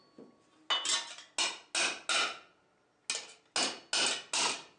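Mallet blows on a steel vambrace held over a mandrel stake in an anvil, forcing the sheet into its curved forearm shape. The blows are sharp and ring briefly, coming about three a second in two runs with a short pause near the middle.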